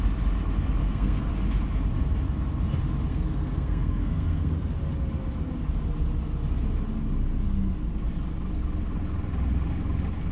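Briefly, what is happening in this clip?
Scania NewOmnicity city bus heard from inside the passenger cabin while under way: a steady low engine and road rumble, with a faint whine that rises and falls a few times.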